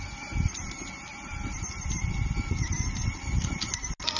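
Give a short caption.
Small battery-powered ride-on toy motorcycle running: a steady electric motor whine with its plastic wheels rolling over rough asphalt, under a low rumble.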